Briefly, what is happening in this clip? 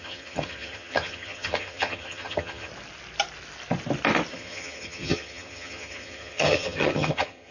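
Sliced yellow squash frying in butter in a skillet, stirred with a spatula: short scrapes and taps of the spatula against the pan over a faint sizzle.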